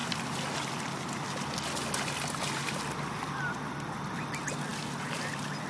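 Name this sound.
bird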